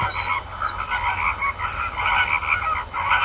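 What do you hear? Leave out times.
A flock of flamingos calling: many overlapping, goose-like honks and gabbling calls at once, without a break.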